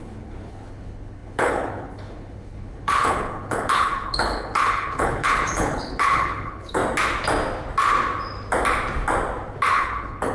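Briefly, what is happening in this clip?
Table tennis ball clicking back and forth off paddles and table in two long rallies.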